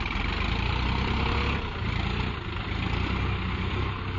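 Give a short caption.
New Holland tractor's diesel engine running steadily under load as the tractor drives through mud, with a deep low hum.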